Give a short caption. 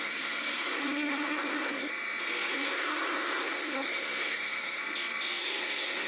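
Wood lathe spinning a wooden goblet while a turning tool shaves the underside of its base, a steady scraping cut.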